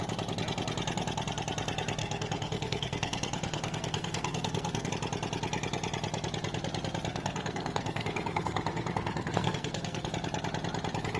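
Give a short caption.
Engine of a motorised wooden passenger boat running steadily with an even, rapid puttering beat.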